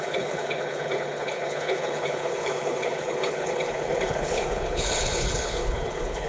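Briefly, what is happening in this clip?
A simulated diesel truck engine idling steadily through the small speaker of the model truck's sound unit, a buzzy hiss-laden running sound with faint regular ticking.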